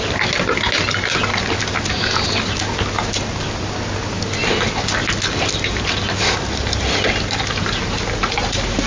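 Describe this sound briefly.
Dutch Shepherd eating bread off a concrete patio.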